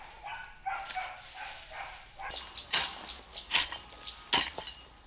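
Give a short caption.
Chickens clucking.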